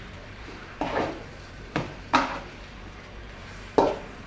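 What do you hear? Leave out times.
A large metal spoon scraping and clanking against a stainless steel wok as rice is stir-fried and tossed. The strikes are irregular, often coming two or three in quick succession.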